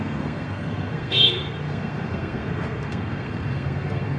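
Honda CR-V engine idling steadily, with a short high-pitched toot about one and a half seconds in.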